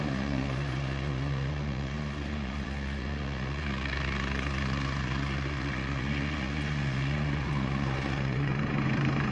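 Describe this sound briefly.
AgustaWestland AW109SP GrandNew helicopter, with its twin Pratt & Whitney PW207C turboshafts and main rotor running, descending into a low hover over grass.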